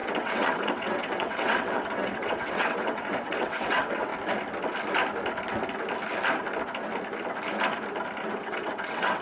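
12 hp Domestic Type A single-cylinder gas engine running slowly: a sharp firing beat about every second and a quarter, with lighter mechanical clicking and clatter between the beats.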